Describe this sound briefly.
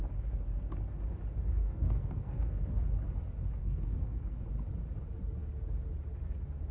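Car driving on a dirt road, heard from inside the cabin: a steady low rumble of tyres and engine, with a few faint clicks from loose gravel.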